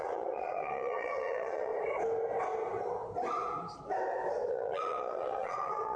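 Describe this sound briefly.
Many dogs in shelter kennels barking at once, a loud continuous din of overlapping barks with no let-up.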